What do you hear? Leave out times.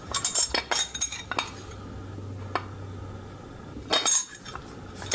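Miniature Wagner 1891 cast iron lidded pot being handled: the iron lid and wire bail handle clink and knock against the pot in irregular sharp clinks, some in quick clusters.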